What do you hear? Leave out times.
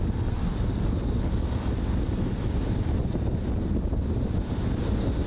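Wind buffeting the microphone of a camera on a moving car, a steady low rumble mixed with road noise.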